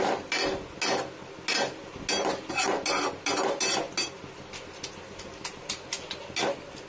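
Perforated steel skimmer scraping and knocking against a non-stick kadai while stirring chopped water spinach in salted water, about two strokes a second. The strokes turn to lighter taps about four and a half seconds in.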